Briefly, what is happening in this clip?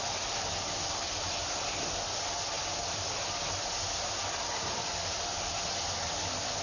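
Shower running steadily, water spraying from the shower head.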